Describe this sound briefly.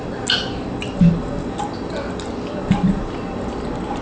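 Close-miked eating: intermittent wet chewing and squishing of sauce-soaked seafood-boil food.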